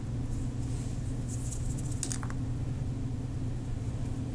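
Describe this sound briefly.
Steady low hum with two light clicks of a tool handled on a wooden worktable.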